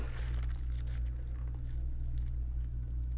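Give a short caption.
Bible pages being leafed through by hand, with faint soft flicks of paper, over a steady low hum.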